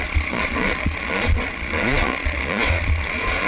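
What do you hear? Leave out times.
Dirt bike engine running hard and revving up and down continually as the rider works the throttle along a rough trail.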